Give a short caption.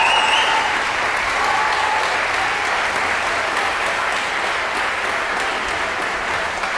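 Audience applause breaking out all at once.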